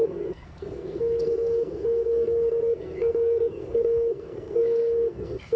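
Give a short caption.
Morse code from an Icom IC-705 transceiver on 20-metre CW: a single steady tone keyed on and off in dots and dashes, over constant receiver hiss.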